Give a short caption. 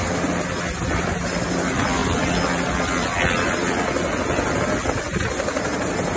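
Two-bladed turbine police helicopter hovering low and descending to land: a steady, loud beat of the rotor blades over the engine.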